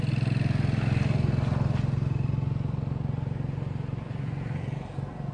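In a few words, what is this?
vehicle engine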